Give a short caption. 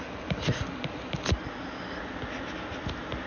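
Stylus tapping and sliding on a tablet screen as an equation is handwritten: a few sharp taps.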